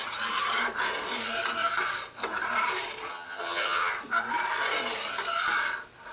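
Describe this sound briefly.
Metal spoon stirring liquid in a stainless steel saucepan, scraping steadily against the pan's bottom and sides, with a few sharper clinks against the pan.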